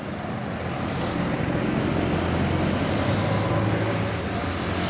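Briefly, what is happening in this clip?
Road traffic passing on a busy street.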